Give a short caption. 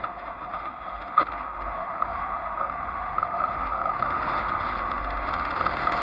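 Riding noise from a moving motorcycle: a steady rush of wind and road with the engine running underneath, its pitch rising and falling with the throttle.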